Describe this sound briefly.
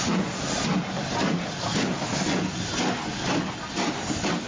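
Steam locomotive starting away.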